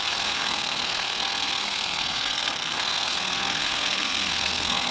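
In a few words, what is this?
model tram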